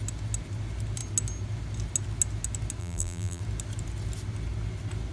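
Light, irregular metallic clicks and ticks of injector hold-down bolts being started by hand into a Cummins ISL diesel's injector cup, over a steady low hum.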